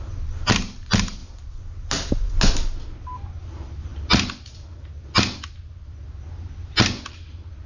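Airsoft gunfire: about seven single sharp cracks, irregularly spaced, with a pause in the middle, over a steady low rumble.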